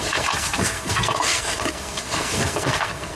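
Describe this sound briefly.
Sporadic soft rustles and light knocks of a man shifting on a wooden bench and a puppy moving on the dirt floor of a small stone hut.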